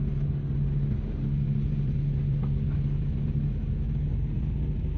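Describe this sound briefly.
Honda Civic sedan driving on the road, heard from the back seat: a steady engine hum and road rumble, the engine note shifting pitch a few times as it drives on.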